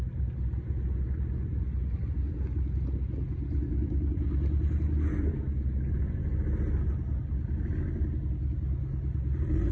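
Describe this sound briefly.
Twin-turbo V8 of a 2017 Mercedes G63 AMG, with a Stage 2 Weistec tune and catless downpipes, pulling the truck up a dirt hill climb under load.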